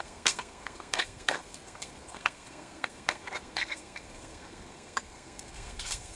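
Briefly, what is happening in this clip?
Falling snow ticking faintly and irregularly, a scatter of light ticks and taps with a few sharper ones.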